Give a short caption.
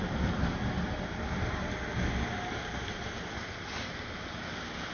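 Steady rain and traffic noise through a window.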